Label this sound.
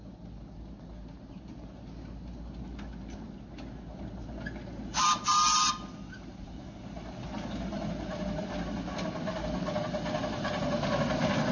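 steam locomotive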